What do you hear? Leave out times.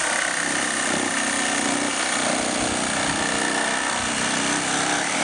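Corded jigsaw with a small blade cutting through a car's bumper cover.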